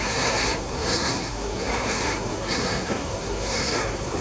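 A person breathing close to the microphone, faint short breaths in and out at a regular pace.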